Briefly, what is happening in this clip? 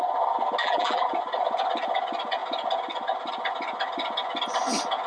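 Sound-fitted 00 gauge Class 24 diesel model playing its recorded engine start-up through its small onboard speaker.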